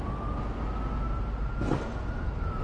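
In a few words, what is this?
siren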